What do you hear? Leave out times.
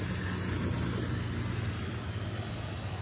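Street traffic.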